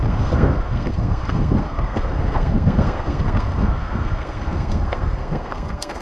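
Wind buffeting the camera microphone: a loud, low, gusting rush that eases a little near the end.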